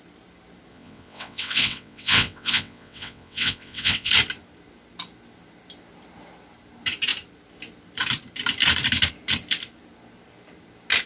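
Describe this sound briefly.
Hard plastic parts of a DX Engine-Oh combining robot toy clicking and snapping as its vehicle pieces are handled and locked into place. Irregular light clicks.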